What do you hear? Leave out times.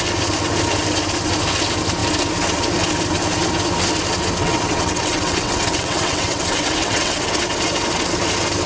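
Norfolk Southern GE Dash 9-40CW diesel locomotive running past with a steady rumble of engine and wheels on rail.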